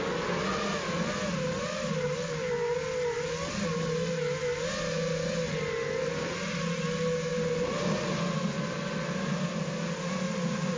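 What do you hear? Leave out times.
iFlight Nazgul Evoque F5 HD 5-inch FPV quadcopter on a 4S battery: its brushless motors and propellers whine steadily, the pitch wavering up and down all the time as the throttle changes during freestyle flight. It is heard close-up from the camera on the drone's own frame, with a rush of air under the whine.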